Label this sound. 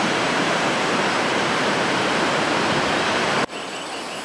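stream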